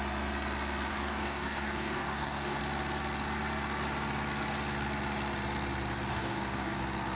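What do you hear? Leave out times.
Engine of a small garden tractor running and revving unevenly, its pitch rising and falling.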